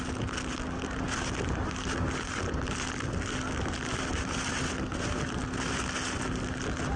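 Towed banana boat at speed: wind buffeting the microphone and spray rushing past, over the steady drone of the towing jet ski's engine.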